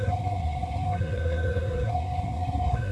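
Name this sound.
crossing alarm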